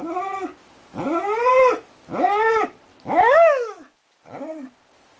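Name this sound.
dog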